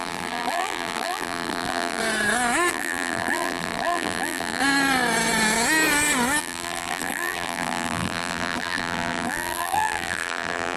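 Small glow-fuel engine of a 1/8-scale nitro RC buggy revving hard and easing off again and again, in a rapid series of rising and falling whines as it is driven over dirt. A steady lower engine tone runs beneath.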